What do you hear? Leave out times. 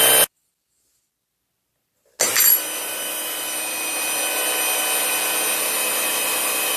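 Small homemade mini wood lathe's electric motor running steadily while turning a wheel of hard sonokeling rosewood.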